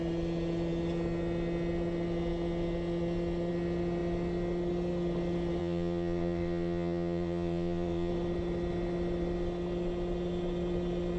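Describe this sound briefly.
Scooter's TPR 86cc big-bore engine under throttle on a road test, fitted with 9.25 g variator roller weights.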